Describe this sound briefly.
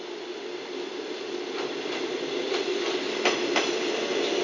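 JNR 117 series electric multiple unit running along the platform past the camera, its running noise growing steadily louder as the cars come close.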